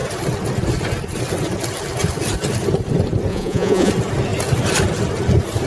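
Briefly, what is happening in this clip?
Wind rumbling on the microphone of a camera mounted on a 1995 Schwinn Classic Cruiser bicycle, with the tyres running on pavement and a few sharp clicks and rattles from the bike.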